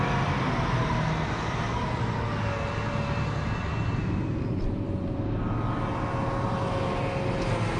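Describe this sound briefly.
John Deere 8260R's 9.0-litre six-cylinder PowerTech diesel idling steadily, heard from inside the cab.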